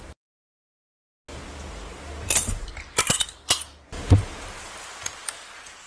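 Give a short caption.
Stainless steel spoon and bowls clinking and scraping as curry is served.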